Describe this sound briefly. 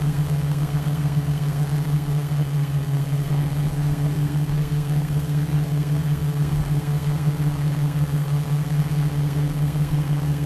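Tarot 680 Pro hexacopter's six electric motors and propellers humming steadily in flight.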